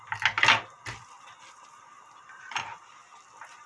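Kitchen utensils being handled: a quick run of sharp knocks and clatters about half a second in, and one more knock near three seconds.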